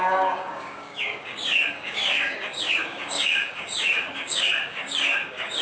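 A bird calling in a run of short chirps, each note falling in pitch, repeated a little more than every half second.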